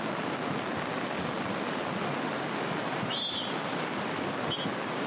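The Kali Gandaki River in flood: fast, muddy, turbulent water rushing with a steady, even noise. A few short high chirps come about three and a half seconds in and again near the end.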